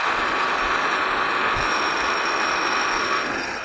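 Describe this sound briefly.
Metal lathe turning a cleanup pass on bar stock that runs out where it was sheared.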